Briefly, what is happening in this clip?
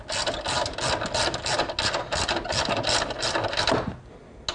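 Hand socket ratchet wrench clicking rapidly as it turns bolts out of the ATV's frame, in two long runs with a short pause between them.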